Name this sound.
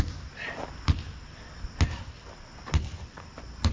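swing impact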